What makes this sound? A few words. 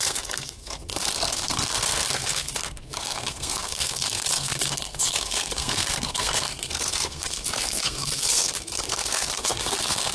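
woodworking hand tool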